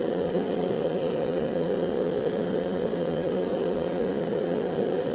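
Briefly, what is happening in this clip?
Single-burner gas forge burning steadily, its burner flame giving an even, low rushing noise with no breaks.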